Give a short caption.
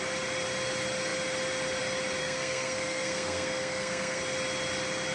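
Large hydraulic forming press running under load as its die presses down on a hot steel plate.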